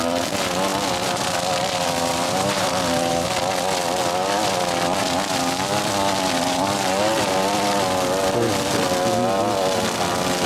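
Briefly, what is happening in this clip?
String trimmer engine running hard while cutting tall grass. Its pitch keeps rising and falling as the line meets and clears the grass.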